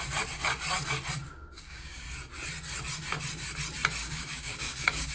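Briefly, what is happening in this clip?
Steel knife blade scraping back and forth on a diamond sharpening plate in rapid rasping strokes, grinding metal off to thin the bevel. The strokes stop briefly a few times.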